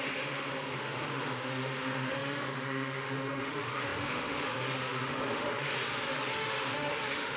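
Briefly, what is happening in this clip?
A field of outlaw karts racing on a dirt oval, several engines running together in a steady, continuous drone.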